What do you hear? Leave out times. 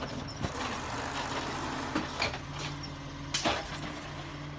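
Peterbilt 320 automated side-loader garbage truck running on compressed natural gas, its engine humming steadily at the curb.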